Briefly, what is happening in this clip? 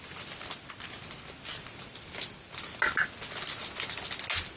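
Scissors snipping and hands working at drumstick packaging: faint scattered clicks and rustling.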